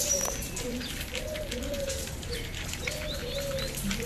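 Pigeons cooing, a string of short low rounded calls one after another, with a few faint high chirps from small birds.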